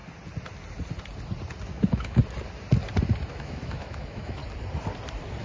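Horse's hooves thudding on a loose arena surface at a canter, a dull uneven beat that is loudest between about one and a half and three seconds in.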